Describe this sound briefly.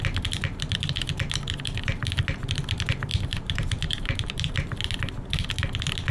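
Fast, continuous typing on a hineybush TKL One mechanical keyboard with a half FR4 plate, Marshmallow switches lubed with Krytox 205g0, and GMK keycaps: a dense, steady stream of key clacks.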